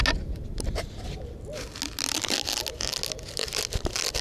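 Handling noise from a helmet-mounted camera being adjusted: scraping, rubbing and clicking right on the microphone, a few clicks at first, then dense scratching from about halfway in.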